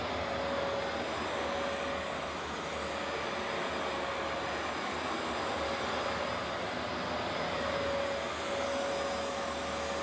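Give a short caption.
Vax Platinum Power Max carpet washer running, its suction motor giving a steady whine over the rush of air.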